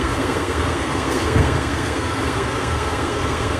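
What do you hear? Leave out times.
Steady hum and low rumble inside an AirTrain JFK people-mover car standing at a station platform.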